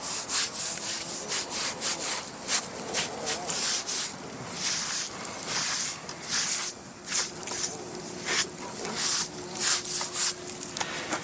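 Sponge rubbed over a fresh cement patch on a chimney, making rough scraping strokes about two a second.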